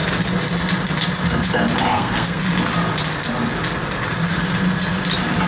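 Garlic and coriander sizzling in melted butter in a frying pan, a steady fine crackle: the garlic-butter ta'liya being fried for molokhia. A steady low hum runs underneath.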